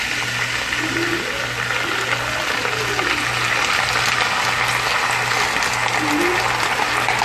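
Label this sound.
frying pan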